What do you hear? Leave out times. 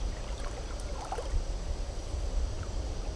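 River water running and lapping around the legs of a wading angler, over a steady low rumble, with a few faint ticks.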